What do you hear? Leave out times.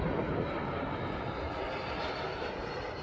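Jet airliner on approach to land, passing close.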